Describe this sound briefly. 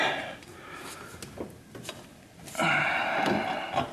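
Rubbing, scraping and light knocks as a wrinkle-finish intake tube is worked by hand into place among engine-bay hoses and panels, in three spells of handling with small clicks between.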